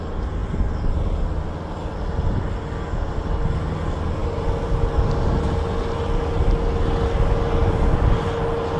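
Kubota M6040SU tractor's four-cylinder diesel engine running steadily under load as it drives through deep mud. A steady whine runs over the engine sound and grows stronger from about halfway through.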